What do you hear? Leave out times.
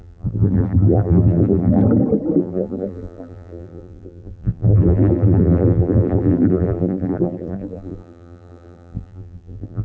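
A snorkeler breathing through a snorkel, heard through the water by the underwater camera.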